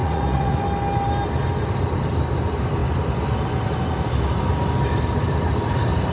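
Steady low road rumble of a vehicle driving at highway speed, with a faint steady whine. It grows a little louder over the last few seconds as a tractor-trailer passes close alongside.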